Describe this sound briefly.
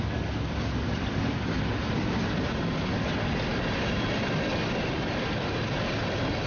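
Freight train passing close by.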